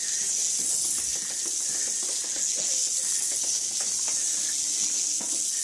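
A loud, steady high hiss with faint scattered clicks underneath.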